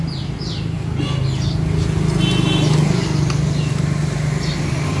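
A steady low mechanical hum, a little louder from about two seconds in, with a few quick falling bird chirps in the first second and more chirps later.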